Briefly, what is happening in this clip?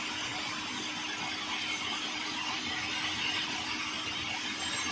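Electric food processor running steadily at speed, its blade chopping tomato, onion, garlic, coriander and chili, with a constant motor hum under the whirr of the bowl's contents.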